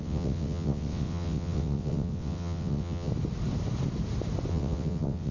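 Strong stormy wind buffeting the camera's microphone: a loud, continuous low rumble broken by frequent short crackles from the gusts.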